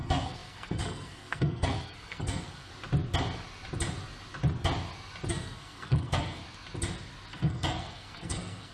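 Two-colour pneumatic pad printing machine with closed ink cups running, its pads and shuttle clacking in a steady rhythm, about one stroke every three-quarters of a second.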